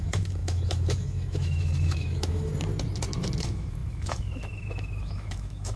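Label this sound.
palm fronds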